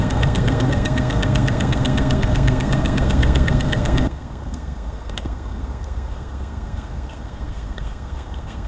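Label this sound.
watch movement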